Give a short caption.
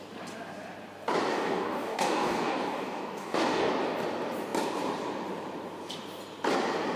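Tennis rally.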